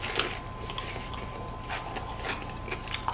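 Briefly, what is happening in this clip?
Close-miked eating of a Lotte World Cone tiramisu ice cream cone: scattered small crisp crackles as the wafer cone is bitten and chewed.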